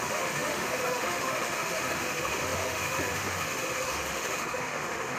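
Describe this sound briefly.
Steel scissor blade being ground on a large motor-driven grinding wheel: a steady hiss of metal on the abrasive over the hum of the running wheel.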